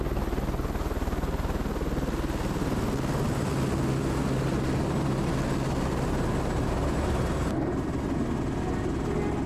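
Helicopter running on the ground, its rotor blades making a fast, steady, loud chop. The sound turns duller, with less high end, about seven seconds in.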